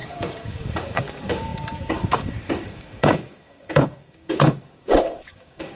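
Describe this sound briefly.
Kitchen utensils and cookware knocking.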